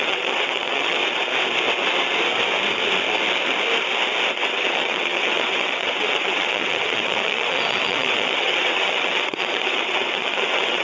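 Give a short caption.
Steady static hiss from an LX-U250A mini stereo system's AM tuner tuned to a distant 1260 kHz station, the signal faded down into the noise with no programme audio coming through clearly. The hiss is even and unchanging, muffled with no treble.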